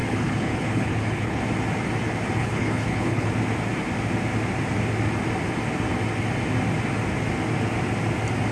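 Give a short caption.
Steady cabin noise of a jet airliner with its turbofan engines idling on the ground, heard from inside the cabin: an even rush over a low hum that does not change.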